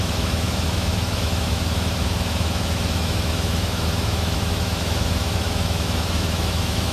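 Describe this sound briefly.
Cessna's single piston engine and propeller droning steadily in flight, heard inside the cabin, with a strong low hum and unchanging power.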